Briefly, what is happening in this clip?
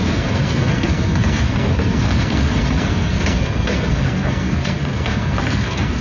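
Freight cars rolling past at a grade crossing.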